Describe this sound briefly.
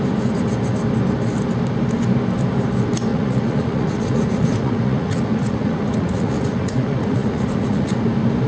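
Small piece of 220-grit sandpaper rubbed back and forth by hand against the cut edge of a model horse, a rapid, continuous scratching as the sharp edges are smoothed off. A heater runs steadily underneath.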